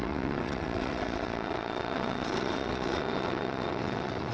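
A motor boat's inboard engine running steadily, heard from inside the wheelhouse.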